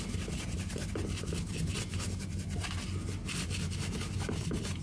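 Small brush scrubbing flux cleaner off a circuit board through a paper towel: a quick run of short scratchy brushing strokes.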